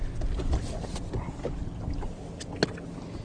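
Low rumble of wind and water on a small fishing boat drifting on choppy water, with a few light clicks and knocks of gear being handled; the sharpest click comes just before two and a half seconds in.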